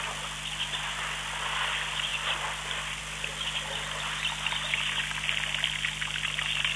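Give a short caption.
Elephant bulls drinking in a waterhole.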